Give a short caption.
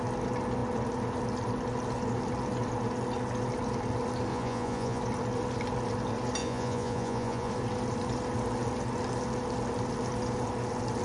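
Coated pork chops frying in hot oil in a skillet, a steady sizzle with a faint steady hum underneath.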